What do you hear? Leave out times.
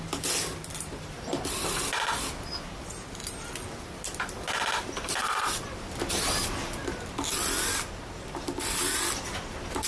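Short bursts from a cordless power driver with some tool clatter, undoing the rocker arm bolts on an LS3 V8 cylinder head.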